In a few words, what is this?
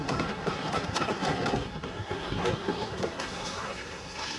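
steam train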